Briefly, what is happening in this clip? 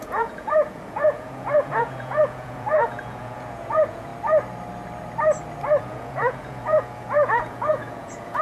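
Hunting dogs baying on the trail of a wild boar.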